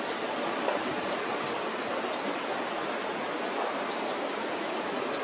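Outdoor ambience: a steady hiss with short, high chirps scattered through it, a few each second.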